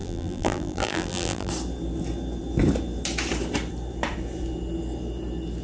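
Scattered light clicks, taps and rustles of kitchen things being handled, several in all and a little louder about two and a half seconds in.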